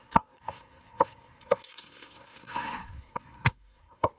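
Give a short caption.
A series of sharp knocks and cracks from handling firewood and a cleaver chopping sucuk sausage on a wooden board, including a fast even run of about a dozen strikes.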